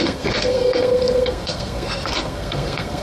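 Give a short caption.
Light, scattered clicks and taps of small plastic pillbox-style drill storage containers being handled.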